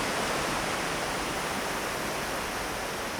Next to small power plants, Stream
Zoom H4n + Rode NT4